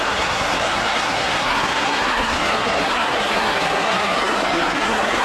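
Shallow river water rushing over rocks in rapids: a steady, even rush with no let-up.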